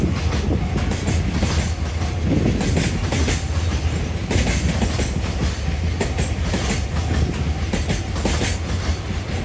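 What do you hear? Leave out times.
Container flat wagons of a long freight train rolling past close by, their wheels clacking over the rail joints over a steady rumble.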